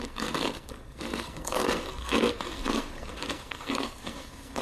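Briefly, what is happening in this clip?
Close-up eating sounds: chewing and crunching, with irregular crinkles and small clicks from food being picked out of plastic takeout containers and from a paper napkin.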